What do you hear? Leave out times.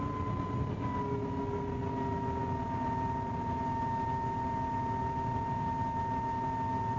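Cummins-engined MCW Metrobus heard from on board while under way.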